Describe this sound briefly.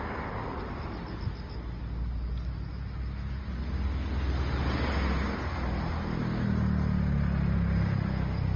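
Road traffic: cars passing one after another on a freshly resurfaced road.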